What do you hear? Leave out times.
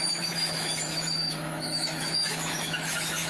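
Caterpillar D6 crawler bulldozer working under load as its blade pushes earth and rock: the diesel engine runs with a steady drone while high-pitched squeals from the steel track undercarriage come and go.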